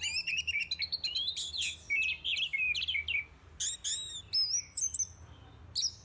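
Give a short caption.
Orange-headed thrush singing: a long run of varied, rapid whistled phrases broken by short pauses.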